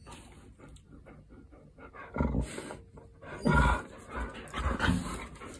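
A Belgian Sheepdog "talking": three short vocal sounds about a second and a bit apart, starting about two seconds in.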